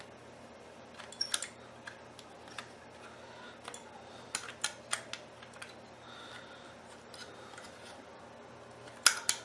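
Handling noises of a bullet surveillance camera being turned and seated on its mounting base: scattered sharp clicks and taps, coming in small clusters, with the loudest group of three about nine seconds in.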